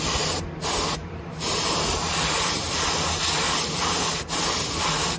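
Gravity-feed airbrush spraying paint, a hiss that starts and stops as the trigger is pressed and released: several short bursts and one longer spray of about three seconds in the middle.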